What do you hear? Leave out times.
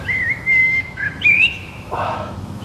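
A songbird singing two short phrases of quick chirping, rising notes.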